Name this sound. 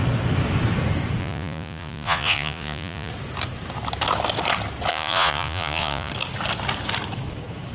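handling noise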